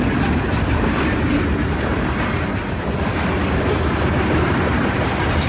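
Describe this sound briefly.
Freight cars of a Norfolk Southern mixed freight train rolling past close by: a steady, loud rumble of steel wheels with clickety-clack over the rail joints.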